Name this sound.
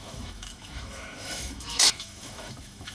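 glass clink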